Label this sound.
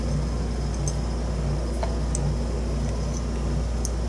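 lock tool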